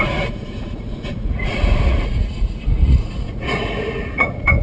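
The big flywheel of a 1908 Hart-Parr 30-60 tractor's two-cylinder engine being pulled over by hand to start it, the engine not yet firing: irregular mechanical scraping and rubbing, with two sharp clicks in quick succession about four seconds in.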